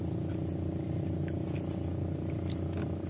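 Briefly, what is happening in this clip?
A small engine running steadily with an even, unchanging drone, with a few faint clicks and scrapes on top.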